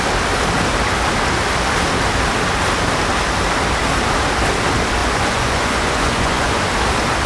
Gorenja Trebuša, Slap ob Idrijci, Slovenija - Mkcova ravine - third waterfall
The third of fifteen waterfalls in Mkcova ravine. Zoom H5 with LOM Uši Pro microphones.
18 January, 11:34